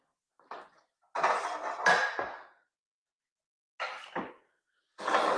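abba Superbike Stand, a metal motorcycle paddock stand, clanking and rattling as it is fitted to the swing-arm removal kit and worked under the bike: several short bursts of metal clatter with a few sharp knocks, the loudest about two seconds in.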